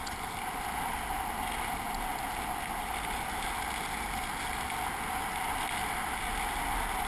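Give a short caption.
Steady rolling noise of a bicycle's tyres on a packed gravel trail, with wind rumbling on the microphone and a few faint ticks and rattles.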